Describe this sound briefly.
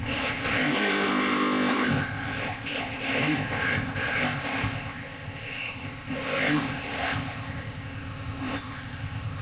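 2018 Arctic Cat Mountain Cat snowmobile's two-stroke engine running hard in deep powder, with repeated quick throttle dips and blips.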